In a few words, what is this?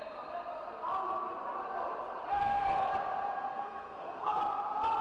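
whistle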